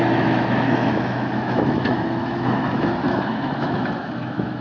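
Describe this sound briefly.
Fendt 716 Vario tractor's diesel engine working hard under load, its wheels sunk in mud with a disc harrow behind.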